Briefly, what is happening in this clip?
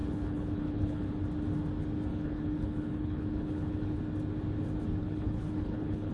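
Car cabin noise while cruising at motorway speed: a steady rush of tyre, wind and engine noise.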